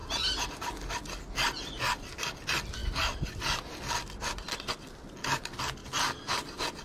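Hand fish scaler with a serrated ring blade scraping the scales off a King George whiting, dragged against the grain in repeated strokes, about two to three a second.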